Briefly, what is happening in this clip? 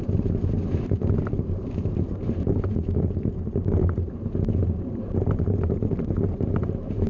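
Wind buffeting the microphone of a camera riding on a mountain bike descending a gravel road, over a steady low rumble of tyres on loose gravel. Small rattles and clicks from the bike and stones run through it.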